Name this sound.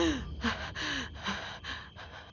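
gasping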